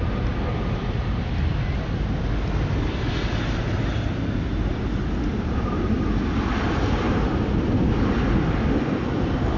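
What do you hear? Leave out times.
Boeing 777-300ER's GE90-115B turbofans running in reverse thrust during the landing rollout: a steady jet rush that grows louder.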